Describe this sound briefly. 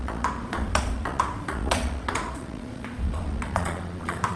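Celluloid-type table tennis balls clicking sharply off paddles and the table in quick runs of hits, with short pauses between runs as balls are fed one after another from a basket in a multi-ball drill. A steady low hum runs underneath.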